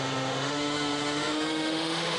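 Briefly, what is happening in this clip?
Diesel pickup truck's engine run hard under full load as it drags a pulling sled.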